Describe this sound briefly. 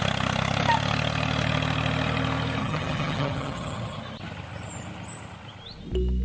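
A tractor's diesel engine running steadily at idle, with a low, even chug.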